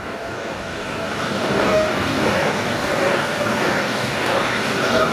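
Electric SÜWEX multiple-unit passenger train passing over a level crossing: the rush and rumble of its wheels on the rails builds over about two seconds, stays loud, and begins to fade near the end, with a faint steady whine in it.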